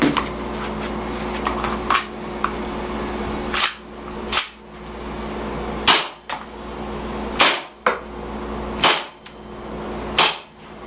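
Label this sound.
airsoft pistol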